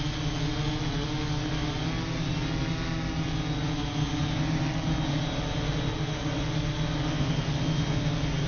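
Large camera-carrying multicopter's motors and propellers whirring steadily as it hovers, the pitch wavering slightly. The sound cuts off suddenly just before the end.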